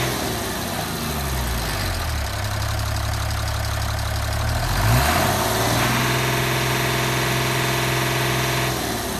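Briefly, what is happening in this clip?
Mitsubishi Fuso Fighter's 6D17 six-cylinder diesel engine running.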